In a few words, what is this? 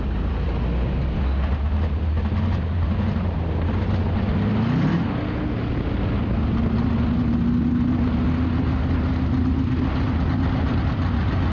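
race car engine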